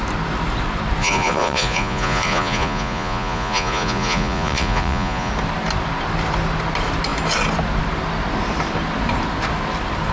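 Metal clinks and ticks of a wrench turning a nut onto a bolt through a steel mounting plate and bracket. There is a quick run of clinks about half a second in, then single clicks scattered through the rest.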